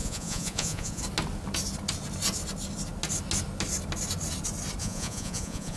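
Chalk writing on a chalkboard: faint, irregular short taps and scrapes as letters are stroked out.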